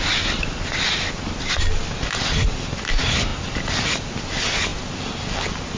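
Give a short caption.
A cat's fur being brushed.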